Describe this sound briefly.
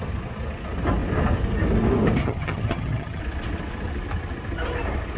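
Diesel engine of a backhoe loader running as it drives down steel trailer ramps.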